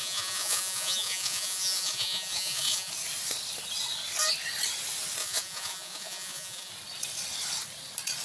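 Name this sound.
stirring pot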